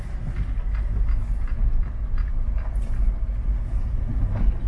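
Land Rover Defender driving on a rough gravel track, heard from inside the cabin: a steady low rumble with scattered knocks and crunches from stones under the tyres.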